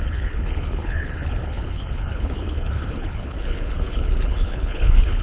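A crow cawing a few times, faintly, over a low steady rumble.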